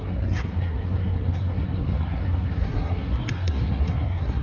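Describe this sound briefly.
Outdoor beachfront ambience.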